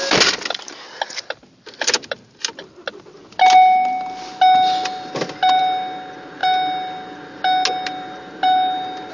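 A car door shuts with a thump, followed by small clicks and jingling of keys, then the 2012 Ford Focus's dashboard warning chime sounds about once a second, each chime fading away.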